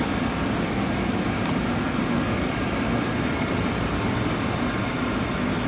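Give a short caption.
Electric train moving through the station: a steady rumble of wheels on rails with a low hum.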